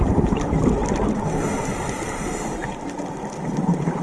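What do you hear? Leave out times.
Scuba diver breathing through a regulator, heard through an underwater camera housing.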